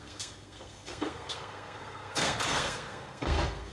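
Kitchen oven being loaded: a couple of short clattering scrapes as the baking tray goes in, then the oven door shut with a thud near the end.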